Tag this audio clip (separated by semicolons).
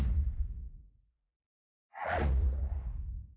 Buff; Game; level; lvl; Positive; Power; up; Video